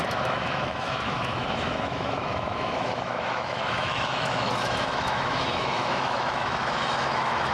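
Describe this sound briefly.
A pair of display helicopters flying low past the crowd: a steady, loud drone of turbine engines and rotors with a low hum.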